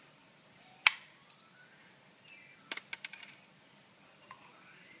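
Wire cutters snipping the soldered leads of a resistor on a circuit board: one sharp snip about a second in, a patter of small clicks and taps around three seconds in, and another sharp snip at the very end.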